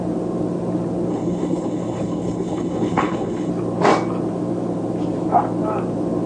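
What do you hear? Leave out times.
Steady hum in a small room.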